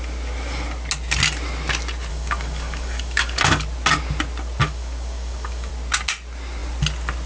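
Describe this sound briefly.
Irregular light plastic clicks and taps as the open Sony D-142CK CD Walkman chassis and its ribbon cable are handled and the unit is set down on the bench, with a steady low hum underneath.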